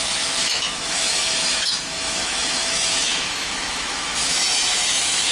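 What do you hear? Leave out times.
Continuous rasping and scraping of a thin metal pry bar being forced and worked in the gap between a door and its frame, in a break-in attempt. A few sharp clicks and knocks of metal on the door cut through it now and then.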